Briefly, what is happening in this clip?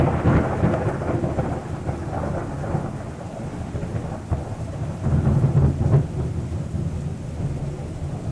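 Thunderstorm: rain falling steadily under low rumbling thunder.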